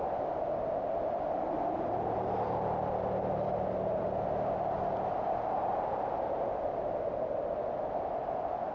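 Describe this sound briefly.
An eerie droning soundtrack loop: a wavering, wind-like tone that swells and dips slowly.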